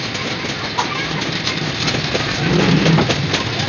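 Birds calling over a steady background, with a low coo about three seconds in and a few faint clicks.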